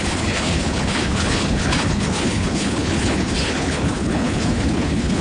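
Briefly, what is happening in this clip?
Freight train cars rolling past, their steel wheels clicking steadily over the rail joints under a continuous heavy rumble.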